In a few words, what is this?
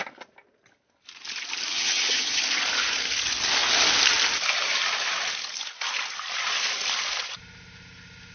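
pouring water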